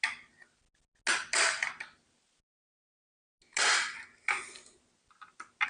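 Big flathead screwdriver prying at the stubborn plastic clips holding the chrome front onto a stock Chevrolet Camaro bowtie emblem: a series of sharp plastic clicks and short scrapes, the loudest about three and a half seconds in.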